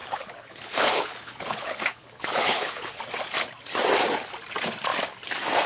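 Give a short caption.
Water being bailed out of a muddy stream bed with a plastic bucket.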